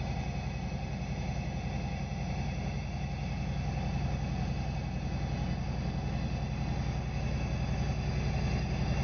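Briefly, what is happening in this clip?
Railway ultrasonic seamer running steadily as it travels along its chain-and-sprocket-driven beam, seaming overlapped fabric backing under the horn: a continuous machine hum with several steady high whining tones above it.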